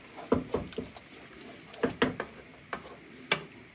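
Wooden spoon knocking and scraping against a nonstick frying pan while stirring a cream seafood sauce: irregular light knocks, a couple a second.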